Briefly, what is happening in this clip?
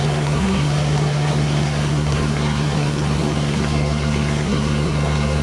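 Light aircraft's piston engine and propeller droning steadily, heard loud inside the cabin in level cruise flight. The pitch holds constant throughout.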